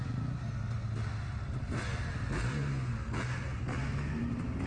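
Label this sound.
motorcycle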